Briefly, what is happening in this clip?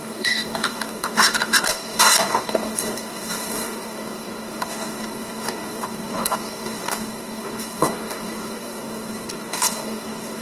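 Small clicks and scrapes of a metal-ringed magnetic variable ND filter and its magnetic caps being handled and fitted together.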